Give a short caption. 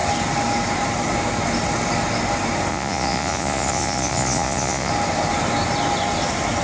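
Hyundai Rotem HRCS2 electric multiple unit giving a steady high hum over a low rumble. Short high chirps come and go above it.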